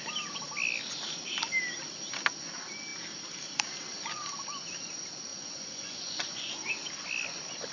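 Steady high-pitched trilling of insects such as crickets, with scattered short chirps over it. A few light clicks come from fishing gear being handled, with a cluster near the end as a plastic tackle box is picked up.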